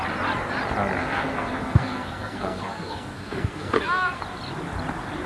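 Distant shouted calls from youth football players across the pitch, one short rising-and-falling shout coming about three and a half seconds in, with a single sharp knock about one and a half seconds in.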